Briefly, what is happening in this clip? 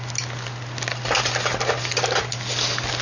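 Clear plastic shrink-wrap on a cardboard booster box being picked at and torn open by hand, crackling and crinkling in short irregular bursts.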